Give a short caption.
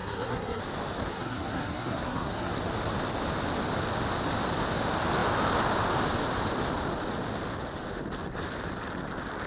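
Air rushing past an onboard camera on a Tracer RC glider in flight, with a thin high whistle that rises in pitch.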